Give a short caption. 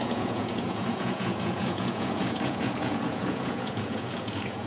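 Z scale model freight train rolling past on the track: a steady, dense fine clatter of tiny wheels over the rails.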